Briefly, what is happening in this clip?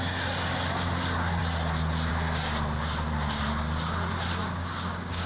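Deutz Agrotron TTV620 tractor's six-cylinder diesel engine running steadily under load, pulling a Göweil G1-F125 round baler-wrapper that is working. The engine hum is steady.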